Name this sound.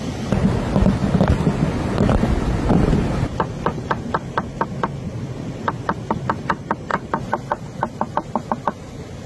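knife chopping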